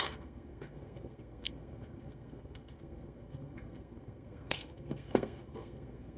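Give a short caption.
Small sharp metallic clicks and taps as a brass verge fusee pocket watch movement and small tools are handled on a workbench.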